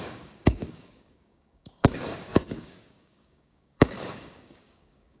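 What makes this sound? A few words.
fireworks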